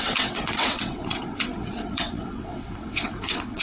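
Tarot cards being shuffled by hand: a quick, irregular run of card slaps and clicks, densest in the first second, with another cluster near the end.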